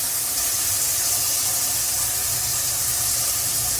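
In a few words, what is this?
frying food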